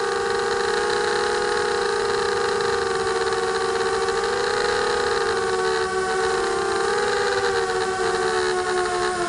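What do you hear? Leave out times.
Electric motors and propellers of a small drone whining steadily as heard from its onboard camera.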